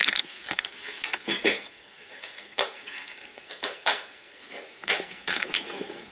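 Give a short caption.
Plastic blind-box packaging being torn open and crinkled by hand.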